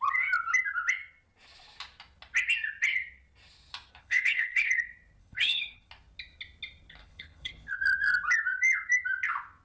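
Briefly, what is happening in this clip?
White-rumped shama singing in repeated bursts of varied whistled phrases and fast chattering notes, with short pauses between the phrases. The bird runs through its repertoire of mimicked 'isian' phrases.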